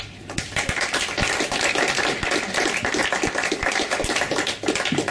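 Audience applauding: a few separate claps at first, quickly filling out into steady applause that thins out near the end.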